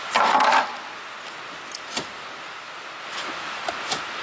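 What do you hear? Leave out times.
Irregular clicks, knocks and clunks of parts and tools being handled in a car's engine bay, including the plastic-tanked radiator being unclipped and lifted out.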